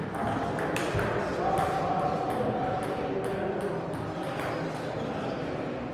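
Table tennis ball clicking off bats and table in a rally, a run of sharp, irregular taps in a large hall, with voices around.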